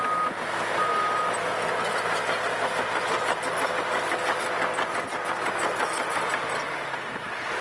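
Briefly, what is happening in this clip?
Cat D8R bulldozer's diesel engine running hard.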